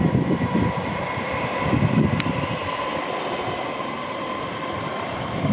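Train wheels rumbling on the rails as a class 313 electric multiple unit runs away over the tracks, with a steady whine running under it. The rumble dies down through the middle and builds again near the end, and there is one sharp click about two seconds in.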